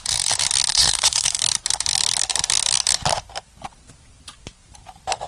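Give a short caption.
Kodak Ektar H35N's rewind lever being turned, a fast steady ratcheting clicking as the exposed film is wound back into its canister.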